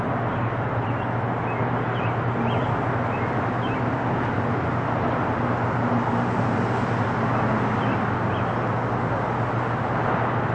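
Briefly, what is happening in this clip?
A steady, even roar with a low hum beneath it, while small birds chirp again and again over the top.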